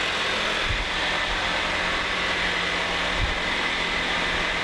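Steady machine noise: a constant low motor hum under an even hiss, with a couple of faint low thumps.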